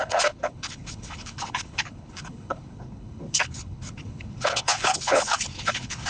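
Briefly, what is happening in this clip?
Scattered knocks, taps and scrapes of wooden boards and hand tools being handled on a tiled floor during woodworking.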